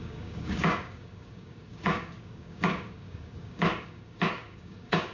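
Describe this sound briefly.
Onions being chopped with a knife on a chopping board.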